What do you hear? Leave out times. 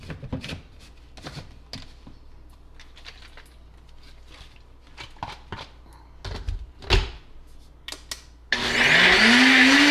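Scattered light knocks and clicks as the NutriBullet Rx blender cup is handled and fitted onto the base.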